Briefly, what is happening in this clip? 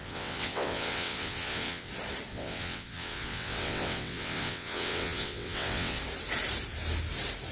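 Paint roller on an extension pole rolling paint onto a wall: a steady hiss in repeated strokes, broken by brief pauses a few times.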